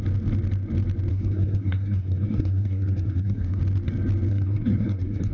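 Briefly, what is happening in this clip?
Steady low rumble of wind and motion noise on a moving camera's microphone.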